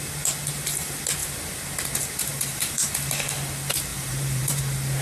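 Fluffy slime made with shaving cream being squeezed and kneaded in the hands, giving faint, scattered sticky clicks and pops, over a low steady hum.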